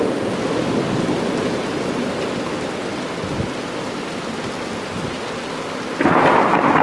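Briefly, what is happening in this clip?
Steady rain.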